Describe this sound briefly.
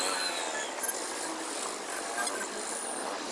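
Road traffic noise heard while riding a two-wheeler.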